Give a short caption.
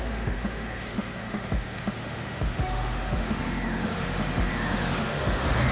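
Toyota Fortuner SUV engine running at low revs as it drives toward the camera on a rough dirt trail, growing louder as it nears.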